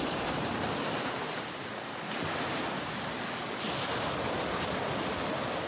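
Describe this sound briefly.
Small ocean waves washing onto a sandy beach.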